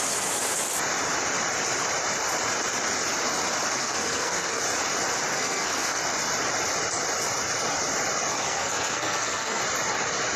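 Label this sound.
rain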